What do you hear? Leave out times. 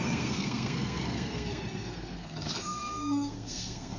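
Peterbilt 320 garbage truck with an Amrep Octo automated side loader: its diesel engine runs as it pulls up and stops, with several sharp hisses from the air brakes.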